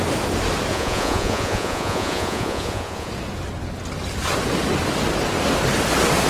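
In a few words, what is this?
waves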